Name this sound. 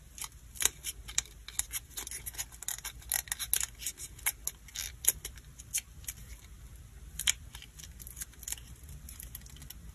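paper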